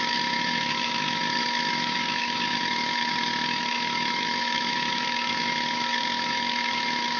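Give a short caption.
Hitachi DK522C-10 hard drive spinning with a steady whine while its heads seek rapidly back and forth under a seek test, a fast continuous chatter of head movements.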